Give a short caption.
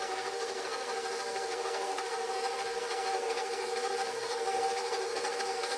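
Stand mixer motor running steadily at low speed, turning a dough hook through dry flour.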